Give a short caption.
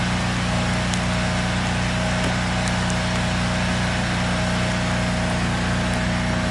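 A motor running steadily with a constant low hum and a faint higher steady tone, with a few faint clicks over it.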